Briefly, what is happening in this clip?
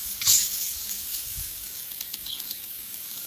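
A dog and kitten scuffling in grass: faint rustling and soft thumps.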